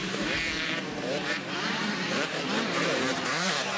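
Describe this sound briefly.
Motocross bike engines revving hard, their pitch rising and falling again and again as the bikes accelerate out of corners and back off.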